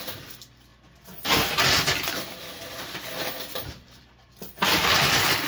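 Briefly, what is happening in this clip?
Quarters clattering in a coin pusher machine.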